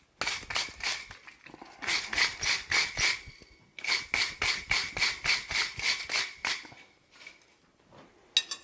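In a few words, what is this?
anvil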